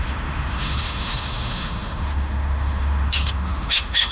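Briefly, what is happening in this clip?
Grilled shashlik being pushed off a flat metal skewer with a knife: the blade scrapes along the skewer in hissing slides.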